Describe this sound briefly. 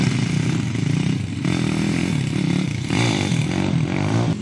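Dirt bike engines revving up and down as the bikes ride past, the pitch rising and falling with the throttle.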